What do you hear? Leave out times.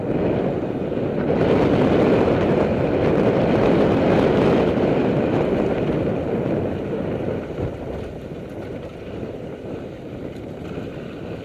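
Mountain bike riding noise.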